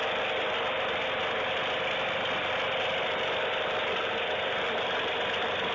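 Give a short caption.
A small motor running steadily with a loud, constant hum that does not change.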